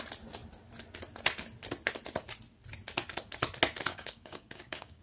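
Tarot cards being handled and shuffled: a run of light, irregular clicks and flicks of card stock.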